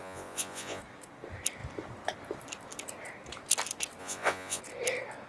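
Footsteps on a concrete sidewalk mixed with camera handling noise: a run of light, irregular clicks and ticks over a faint hiss.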